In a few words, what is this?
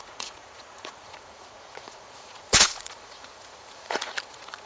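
footsteps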